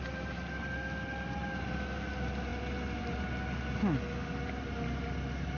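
Hyundai wheeled excavator's diesel engine running as the machine drives slowly away: a steady low drone with a thin high whine that sags slightly in pitch.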